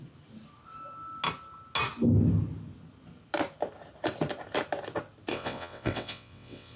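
A short steady beep of about a second, a couple of sharp knocks and a dull thud, then a run of about a dozen light, irregular clicks and taps.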